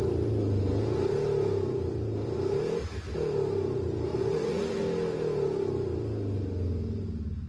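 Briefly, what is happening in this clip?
Porsche 981 Boxster flat-six exhaust sound played by a JSR XHAUST active exhaust sound system fitted to a Range Rover. It revs up and down again and again.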